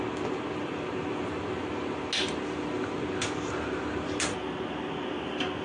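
A few sharp clicks of a knife and fingers against a steel plate, the loudest about two seconds in, over a steady background hum.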